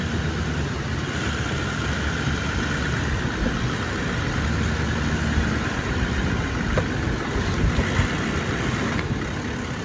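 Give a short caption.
A Toyota LandCruiser 70-series running steadily at low revs as the four-wheel drive crawls over a rocky track.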